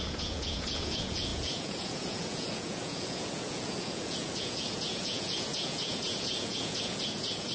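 Natural ambience: a high, rhythmic chirping from wildlife, about four chirps a second, in two runs over a steady hiss.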